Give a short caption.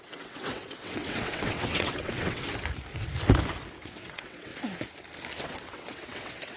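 Irregular rustling and handling noise right at a phone's microphone.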